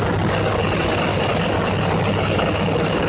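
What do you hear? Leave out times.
Bristell light aircraft's piston engine and propeller running steadily in flight, heard inside the closed cockpit as a loud, even hum with airflow noise.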